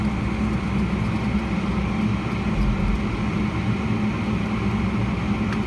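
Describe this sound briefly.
Cabin noise of a Boeing 777-300ER taxiing, heard from a window seat.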